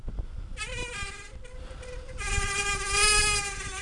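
Bicycle brakes squealing in a high, steady whine over road and wind rumble. The squeal comes in about a second in, breaks off briefly, then gets louder and drops slightly in pitch about halfway through.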